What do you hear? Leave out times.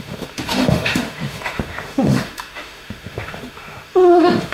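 Two small dogs play-fighting: scattered short snaps and mouth noises.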